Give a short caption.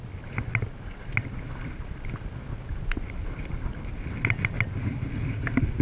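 Shallow river water sloshing and splashing around a person wading with a landing net, with a few sharp knocks.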